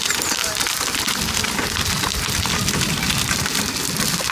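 Powered wheelchair rolling over a grit-covered dirt path: scattered, irregular crackling and crunching under the tyres over a low rumble.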